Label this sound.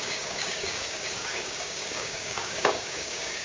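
hiss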